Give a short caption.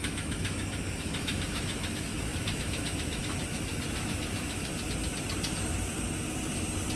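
Engineering work train running past with a steady low rumble and fast clicking.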